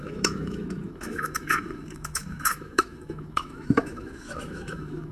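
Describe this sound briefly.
Close-up eating sounds of chicken leg and rice eaten by hand: wet chewing and lip smacking with many small clicks, and fingers scraping rice across a plate.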